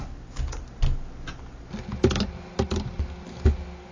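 A handful of irregular clicks and taps from computer input at a desk, about five or six, spaced unevenly.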